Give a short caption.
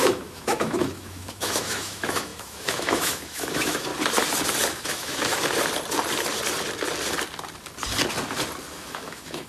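Zippers being pulled and fabric stretcher bags rustling as they are closed and folded by hand, in a run of short rasping strokes.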